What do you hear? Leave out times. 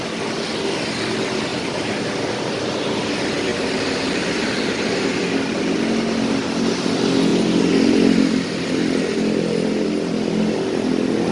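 Busy road traffic of motorcycles and cars passing close by, engines rising and falling.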